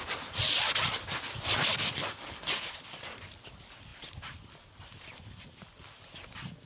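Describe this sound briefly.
Footsteps on a pavement with the rub and knock of a hand-held phone, as the phone is carried while walking.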